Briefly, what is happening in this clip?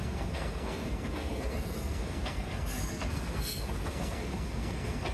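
R68A New York City subway train running in on curved elevated track and passing close by.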